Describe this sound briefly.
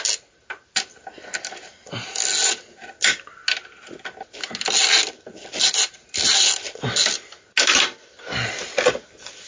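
Irregular metallic clicks, clinks and scraping of a wrench and steel linkage parts being worked on a Case Ingersoll garden tractor's travel control lever linkage, with no steady rhythm.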